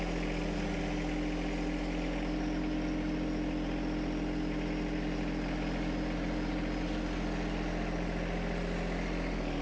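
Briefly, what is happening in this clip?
John Deere 2025R compact tractor's three-cylinder diesel engine running steadily at slightly raised revs as the tractor backs over the mower deck.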